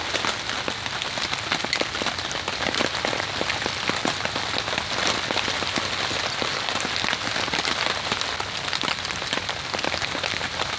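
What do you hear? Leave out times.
Steady rain falling on a tarp pitched overhead, with single drops striking it sharply at irregular moments.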